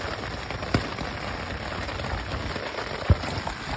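Rain falling on a tent: a steady hiss of small drops with single heavier drops striking the fabric, two louder ones about a second in and just after three seconds.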